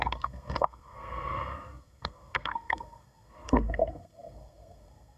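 Underwater clicks and knocks in irregular clusters, with a gurgling rush of bubbles about one and a half seconds in, heard through a submerged camera.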